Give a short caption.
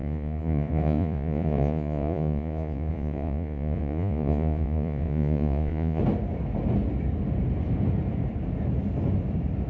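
Keisei Skyliner electric train running at speed, a steady rumble of wheels on the rails with a few sharp clicks scattered through it, heard from inside the carriage.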